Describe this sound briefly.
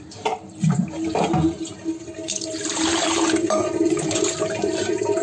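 Water poured and splashing into a stainless-steel pot in several separate pours, with brinjals being rinsed and a few knocks of vegetables and vessels in between.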